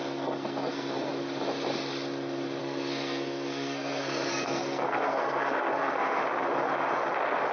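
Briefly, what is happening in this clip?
The motor of a small open boat running steadily at cruising speed, with a constant drone. The hull rushes through choppy sea and wind hits the microphone.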